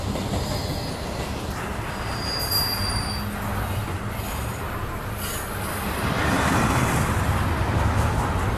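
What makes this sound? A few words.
freight train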